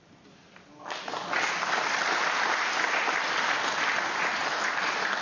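Audience applauding a snooker shot that has left the opponent snookered. The clapping starts about a second in, swells quickly and holds steady.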